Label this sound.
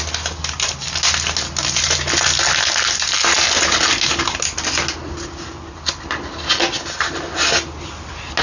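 plastic wrapper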